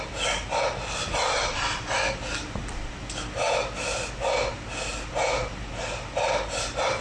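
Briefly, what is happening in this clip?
A kettlebell lifter's rhythmic breathing under exertion during 32 kg snatches.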